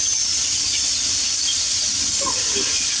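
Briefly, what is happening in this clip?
Marinated fish pieces shallow-frying in hot oil in a pan: a steady sizzle, with a few faint knocks of a utensil.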